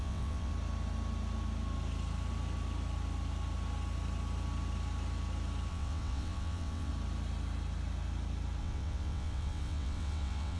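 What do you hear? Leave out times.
Great Dane Chariot stand-on commercial mower running steadily, heard from on board.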